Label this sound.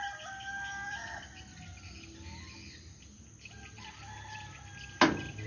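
rooster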